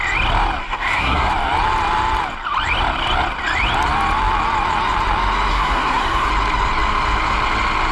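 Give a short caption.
RC car's motor running hard, its whine repeatedly sweeping up and down in pitch with the throttle over the rush of tyres on a loose dirt track.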